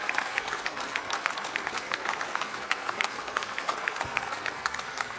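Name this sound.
applause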